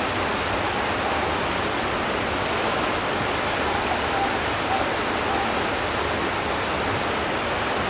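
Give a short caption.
Fast-flowing river water rushing steadily past the bank, a constant even hiss.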